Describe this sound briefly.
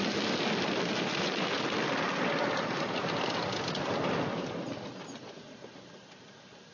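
Car wash water jets spraying onto a car.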